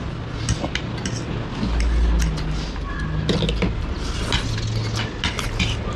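Forks and spoons clinking and scraping on plates while eating noodles and dumplings, in a string of short, irregular clicks.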